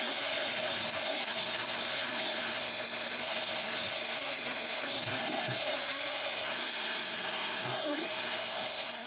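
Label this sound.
vacuum cleaner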